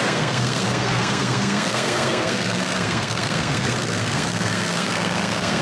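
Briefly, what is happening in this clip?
Monster truck engines running loud and steady: a low engine note under a wash of noise.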